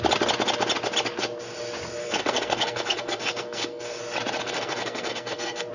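3D-printed plastic inline-four compressed-air engine turning over, a fast irregular mechanical clatter of its pistons and valves with a sharp knock at the start. It runs poorly on low air pressure.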